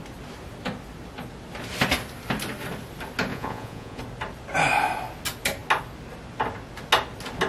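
Scattered small clicks and taps of a cable being handled and plugged into a wall-mounted device, with a brief rustle about four and a half seconds in.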